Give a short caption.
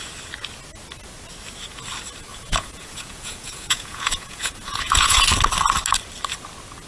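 Irregular knocks, crunches and scrapes picked up underwater through a camera housing.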